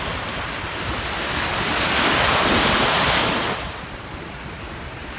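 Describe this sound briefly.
Small sea waves breaking on a sandy beach.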